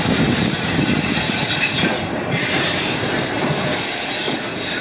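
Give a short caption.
Replica Pacific Electric 'Red Car' streetcar rolling past on its track, steel wheels squealing high on and off over a low rumble.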